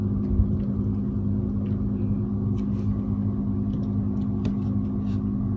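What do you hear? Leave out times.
Steady electric hum of a kitchen appliance running.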